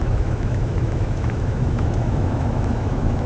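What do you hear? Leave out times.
Distant jet engines of a Boeing 787-8 taxiing: a steady low rumble.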